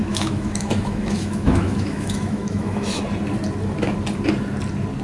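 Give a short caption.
Chewing and mouth sounds of a man eating rice by hand, with his fingers mixing rice on a steel plate: many short clicky sounds scattered through, over a steady low hum.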